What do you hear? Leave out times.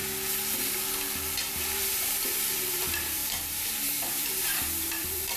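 Mint and coriander leaves sizzling in hot oil with whole spices in an aluminium pressure cooker, stirred with a metal ladle that clicks and scrapes against the pot several times.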